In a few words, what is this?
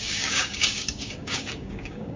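paper rustling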